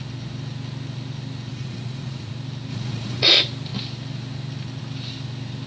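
A single sharp sneeze about three and a half seconds in, over a steady low hum.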